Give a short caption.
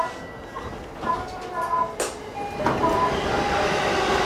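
Onboard sound of a JR East E233-series electric train in a motor car.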